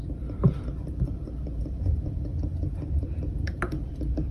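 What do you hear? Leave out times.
Olive oil poured from a glass bottle into small glass jars of dried herbs: faint pouring with scattered light clicks and taps of glass, over a low steady hum.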